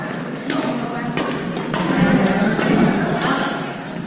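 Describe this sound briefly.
Scattered sharp clicks of badminton rackets striking shuttlecocks, some close and some farther off, over a steady hubbub of voices echoing in a large gym hall.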